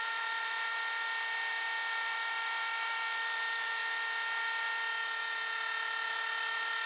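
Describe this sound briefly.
Table-mounted router running at full speed with a steady high whine, its bearing-guided flush-trim bit trimming the wooden gussets of an aircraft wing rib flush.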